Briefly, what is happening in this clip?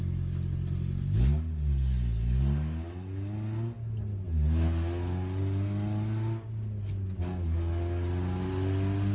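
Honda H23 2.3-litre four-cylinder engine in a CB7 Accord, heard from inside the cabin, pulling through the gears: the revs climb and drop at each shift several times.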